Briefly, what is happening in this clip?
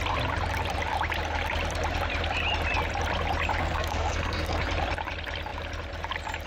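Miniature water pump belt-driven by a toy tractor's motor, running steadily with a low hum, while water pours and splashes from its outlet into a flooded field.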